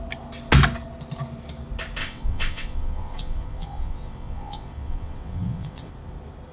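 Computer keyboard keys and mouse buttons clicking in scattered, irregular presses, with one sharper click about half a second in.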